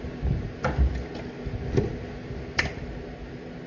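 Kitchen handling sounds as a milk carton and a plastic measuring cup are picked up and set down on the counter: a few dull low thumps in the first second, then three short sharp clicks about one, two and three seconds in.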